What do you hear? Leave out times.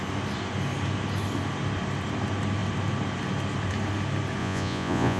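A steady low mechanical hum.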